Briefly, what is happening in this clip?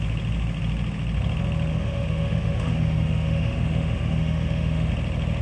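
Farmtrac compact tractor's diesel engine running steadily as it drives.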